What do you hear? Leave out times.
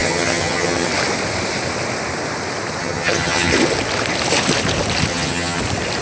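Sea surf churning and washing around close to the microphone: a steady rush of foamy water.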